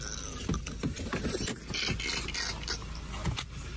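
Scattered knocks, bumps and rustling as people shift about inside a car, over a steady low hum.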